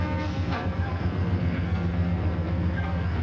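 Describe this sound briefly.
Amtrak passenger coaches rolling past as the train pulls out of the station: steady wheel-on-rail rumble with light clicking over the rail joints, under a constant low hum.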